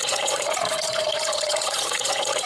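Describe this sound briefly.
An engine running with birds chirping over it, cut off and later taken up again, with a stretch in between of a small motor's steady, wavering whine over a hiss of running water.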